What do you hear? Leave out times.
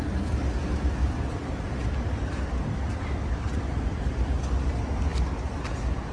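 Street traffic: car engine and tyre noise over a steady low rumble.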